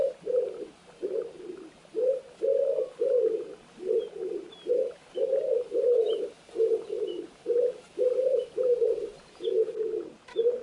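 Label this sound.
pigeon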